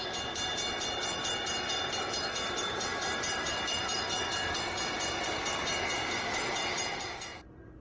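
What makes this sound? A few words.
train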